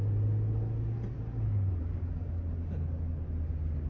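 Steady low engine and road drone inside a moving car's cabin, its pitch dropping slightly about two seconds in.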